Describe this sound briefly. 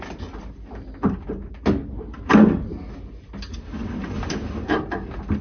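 Scattered clinks and knocks of a wrench on the circulator's flange bolts and pipe fittings.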